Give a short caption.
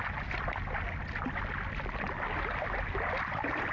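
Shallow water sloshing and splashing.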